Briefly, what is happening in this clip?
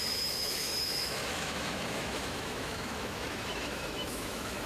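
Double-stack container cars of a CN intermodal freight train rolling past on a curve: a steady rumble of steel wheels on rail, with brief high-pitched wheel squeals coming and going and scattered clicks over the rail joints.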